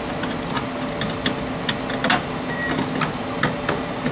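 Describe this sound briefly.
Light, irregular clicks and ticks of a hand screwdriver turning a screw into the metal chassis of a DLP television, over a faint steady hum.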